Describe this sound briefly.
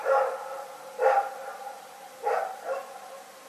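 A dog barking.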